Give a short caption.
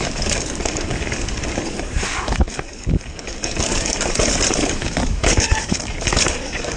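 Mountain bike riding fast down a dirt trail: tyres running over dirt with rattling from the bike and sharp knocks over bumps, several of them loud. Wind buffets the microphone throughout as a low rumble.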